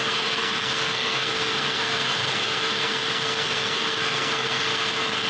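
Steady hiss with a constant mid-pitched hum tone underneath, unchanging throughout, with no voices, whistles or ball bounces.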